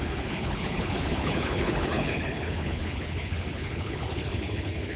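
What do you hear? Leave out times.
Florida East Coast freight train's hopper cars rolling steadily past close by, steel wheels running on the rails with a continuous loud rumble of the passing cars.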